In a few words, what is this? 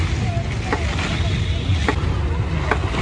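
knife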